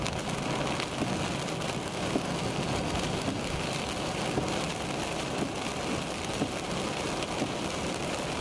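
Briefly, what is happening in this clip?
Heavy rain falling on a car's roof and windshield, heard from inside the car: a steady, dense hiss of many small drop impacts.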